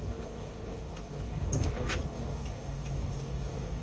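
Shuttle bus engine idling with a steady hum. About two seconds in, the passenger entrance doors unlatch and swing open with a few clicks and a knock, followed by about a second of low mechanical hum.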